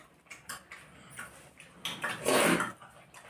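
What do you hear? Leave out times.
Eating sounds from people eating rice and fish curry by hand: scattered short mouth clicks and lip smacks while chewing.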